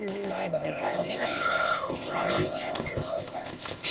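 Several voices talking over one another, children's among them, with one high held call about one and a half seconds in. None of it is clear enough to make out as words.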